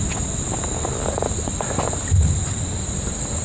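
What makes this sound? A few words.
insects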